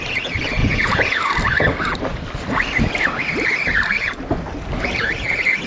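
Spinning reel being cranked to bring in a hooked fish, its gears whirring in repeated spells, over wind buffeting the microphone.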